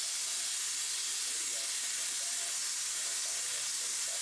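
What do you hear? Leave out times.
Food sizzling steadily in a hot frying pan, with a few light taps of the stirring utensil against the pan.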